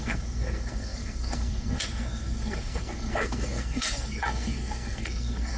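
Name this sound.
clicks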